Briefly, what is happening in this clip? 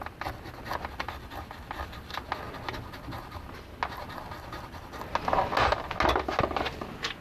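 Cut-down stiff-bristled acid brush scrubbing the engravings of a steel micrometer thimble, a quiet scratching. Sharp clicks and taps break in now and then.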